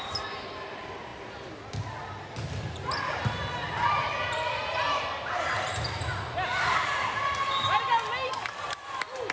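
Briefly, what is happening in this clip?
Indoor volleyball rally in a gym: ball hits and players' and spectators' shouts and cheers.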